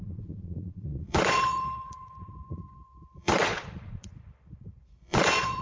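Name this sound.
pistol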